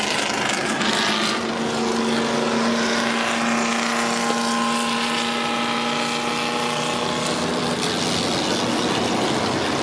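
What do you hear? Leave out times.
A procession of classic racing and sports cars, among them Shelby Cobras and Ford GT40s, driving slowly past in a pack, many engines running together in a dense, steady drone.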